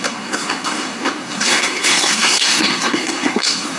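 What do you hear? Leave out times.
A person chewing and biting into a meal of grilled chicken, rice and stir-fried water spinach eaten by hand, with irregular crunches and wet chewing.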